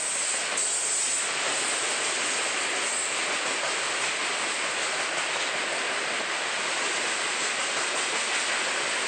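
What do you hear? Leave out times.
Freight train of open-top cars passing close by: a loud, steady rush and clatter of steel wheels on the rails that holds unchanged as car after car goes past.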